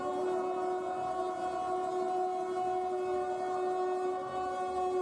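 A single long, steady horn-like tone held at one pitch, with faint regular low pulses beneath it.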